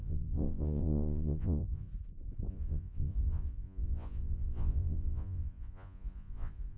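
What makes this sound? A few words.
footsteps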